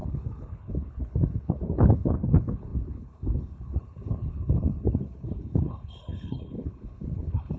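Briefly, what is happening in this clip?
Wind buffeting the microphone in irregular low gusts while riding along a road on an electric bicycle.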